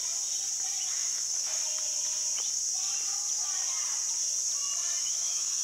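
Insects droning steadily at a high pitch, with faint, scattered bird chirps and calls over the drone.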